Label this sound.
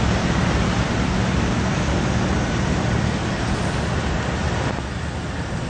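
background noise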